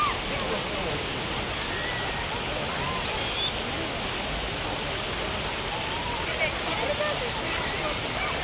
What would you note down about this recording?
Well known river Venta waterfall in Kuldiga. The place overcrowded with people.